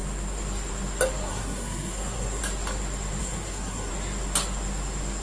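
Steady low hiss and hum from a pot of water at the boil on a gas stove, with three faint light clicks spread over the few seconds as washed rice is tipped from a steel saucepan into the water.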